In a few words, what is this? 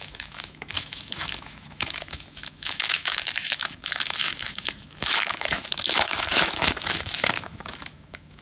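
cellophane wrapper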